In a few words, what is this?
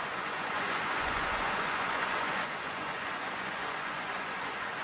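rain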